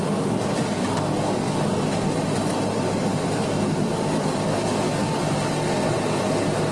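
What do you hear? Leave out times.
Inside the cabin of a Bombardier Dash 8-100 beside its turboprop engine and propeller during taxi: a steady drone with a constant tone above it.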